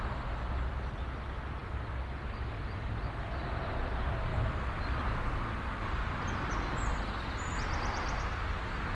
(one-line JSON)
{"title": "essen, emscherstraße, unter autobahnbrücke - Essen, Emscher street under highway bridge", "date": "2014-04-09 08:00:00", "description": "A second recording at the same spot - some years later\nEine zweite Aufnahme am selben Ort, einige Jahre später\nProjekt - Stadtklang//: Hörorte - topographic field recordings and social ambiences", "latitude": "51.51", "longitude": "7.03", "altitude": "43", "timezone": "Europe/Berlin"}